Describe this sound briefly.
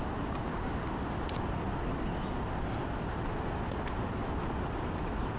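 Steady low rumbling noise of wind and handling on a phone microphone while walking down stone steps, with a few sharp clicks.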